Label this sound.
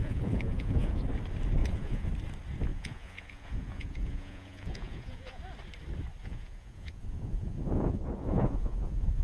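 wind noise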